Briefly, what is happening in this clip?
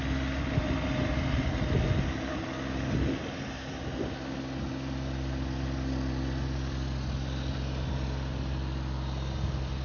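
John Deere X740 riding mower's engine running.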